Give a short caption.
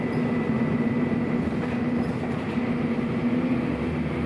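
Scania N230UB bus under way.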